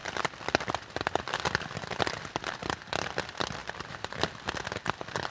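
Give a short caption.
Rain drumming on a tent's fabric.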